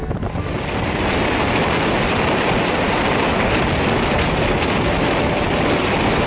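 Wind buffeting the microphone in the open cockpit of a 1950 MG TD roadster on the move, with the car's engine and road noise underneath as one steady rush.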